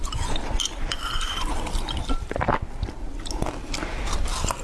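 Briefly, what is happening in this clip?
Slushy ice being bitten and chewed with close, crackling crunches, and a metal spoon now and then scraping and clinking against a glass cup with a short ring.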